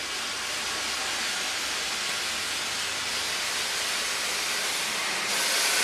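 Steady hiss of steam escaping from a standing Southern Pacific 4-6-2 Pacific steam locomotive. It swells gradually at first, holds steady, grows louder about five seconds in and then cuts off abruptly.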